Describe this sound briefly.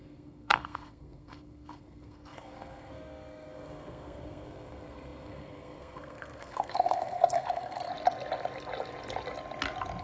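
Guinness pouring from a draft tap into a pint glass.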